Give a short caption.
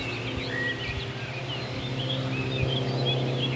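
Vulcanair P68 twin-engine propeller plane droning steadily at one pitch, with small birds chirping over it.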